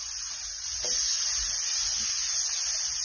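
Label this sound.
frying fish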